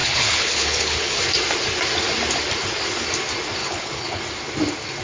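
Battered banana pieces sizzling in hot oil in a wok. The hiss is strongest as they go in and slowly eases off, with a few light clicks of utensils.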